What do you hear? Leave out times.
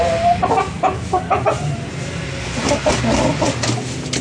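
Rooster clucking.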